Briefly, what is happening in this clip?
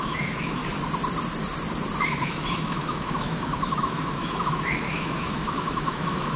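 Forest insects chirring in a steady, high, even drone.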